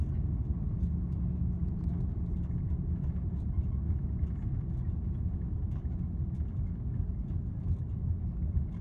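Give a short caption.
Steady low roar of an Airbus A340-300 cabin on landing.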